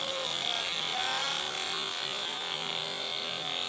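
Racing motorcycle engines running and revving as bikes pass, over a steady crowd din.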